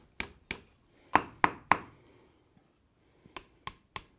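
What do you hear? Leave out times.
Blacksmith's hammer striking a hot bar on the anvil face, shaping a spiral scroll.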